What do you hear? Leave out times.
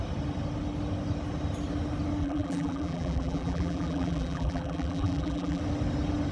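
Electric locomotives hauling a train slowly into the station: a steady running noise of wheels on rail with a strong, constant hum, growing louder as the locomotives draw alongside the platform.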